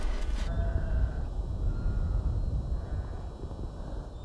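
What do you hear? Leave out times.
Sheep bleating faintly in the distance, a few short calls over a low steady rumble.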